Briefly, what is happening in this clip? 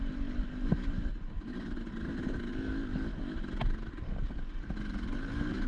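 Enduro dirt bike engine working hard through a race test, its revs rising and falling over and over as the throttle is worked. Frequent knocks and clatter run through it.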